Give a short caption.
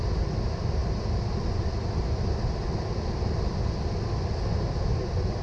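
Boeing 777 flight-deck noise while taxiing after landing: a steady low rumble with a hiss of air over it.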